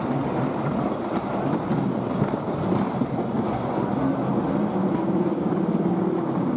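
Ghost-train ride car rumbling steadily along its track through the dark.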